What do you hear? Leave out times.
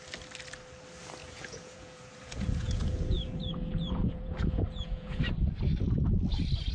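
Wind buffeting the microphone on an open boat deck.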